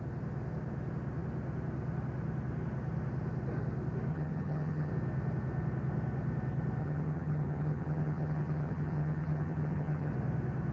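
A steady, low mechanical rumble with a fast, even pulse, growing slowly louder, like a large engine or machine running.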